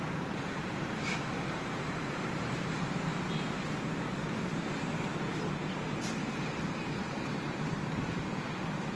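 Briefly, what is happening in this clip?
Daikin VRV IV outdoor unit running with a steady low hum, its phase fault (error U1-04) corrected, with a few faint ticks.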